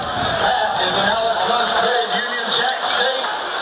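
Football stadium crowd noise: a steady din of many indistinct voices.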